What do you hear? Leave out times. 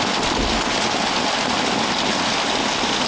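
Whole stingray sizzling steadily as it fries in hot oil in a large wok.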